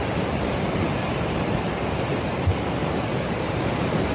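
Swollen, muddy flood river rushing past in a steady, even torrent of water noise, with one brief low thump a little over halfway through.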